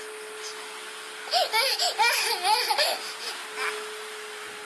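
A small child squealing with laughter in a run of quick, high bursts about one and a half seconds in, and once more near the end, over a steady hum.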